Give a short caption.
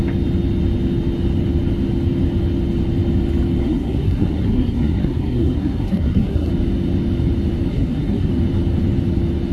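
Steady cabin noise inside a jet airliner on its landing approach: an even roar of engines and airflow with a droning tone under it.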